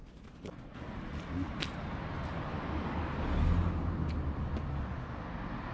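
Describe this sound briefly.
Road traffic.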